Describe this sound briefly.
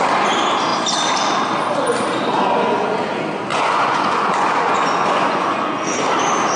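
Racquetball rally: irregular sharp cracks of the ball off racquets, the wall and the floor, echoing in a large hall, over a background of voices.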